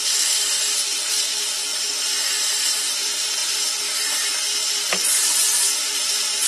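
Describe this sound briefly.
Belt grinder running with a green abrasive belt, a small steel blade cut from an old planer blade held against it: a faint steady hiss that swells a few times as the steel is pressed on.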